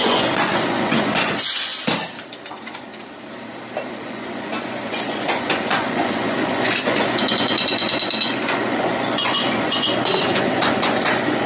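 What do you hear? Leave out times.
A steel gas-cylinder half-shell spinning on a lathe while an abrasive tool grinds its surface: a steady loud grinding noise with scattered rattles and clicks.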